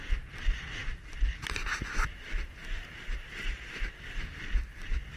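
Hurried footsteps through wet grass jolting a body-worn action camera, with low thumps about two or three a second over a steady rustle. A single sharp click about a second in.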